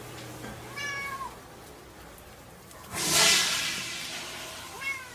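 Domestic cat meowing: two short meows, one about half a second in that drops in pitch at its end and another near the end. Between them, about halfway through, comes a brief loud rush of noise, the loudest sound here.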